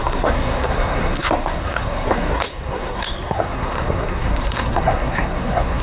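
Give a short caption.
Close-miked eating: a person chewing and biting a mouthful of chicken and rice, with irregular sharp wet clicks and smacks.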